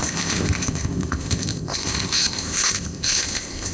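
Light crackling and scattered small clicks of close-up handling noise, with a few sharper clicks in the second half.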